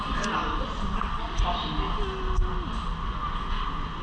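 Steady rushing storm wind and ferry noise, with faint indistinct voices and a few knocks, the loudest a low thump about two and a half seconds in.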